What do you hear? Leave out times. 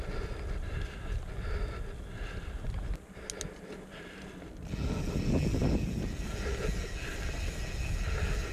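Wind rushing over the camera microphone and knobby tyres rolling over a dirt trail as a 2016 Specialized Stumpjumper Comp 6Fattie mountain bike is ridden, with a few sharp knocks from the bike over bumps.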